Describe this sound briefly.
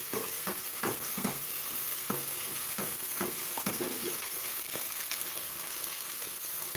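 Scallion pieces sizzling in hot oil in a nonstick frying pan.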